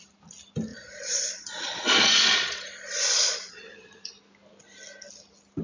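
Three loud, breathy puffs of air, like sharp breaths or sniffs, close on a clip-on microphone between mouthfuls, the middle one the loudest, with a soft thump just before them.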